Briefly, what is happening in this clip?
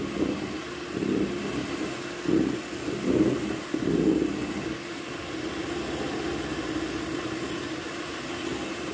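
Electric hand mixer running steadily, its twin beaters whipping a thick egg-and-sugar batter in a plastic bowl.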